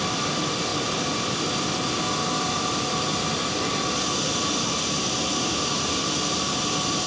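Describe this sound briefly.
Steady, loud roar of power-plant machinery with a constant high whine.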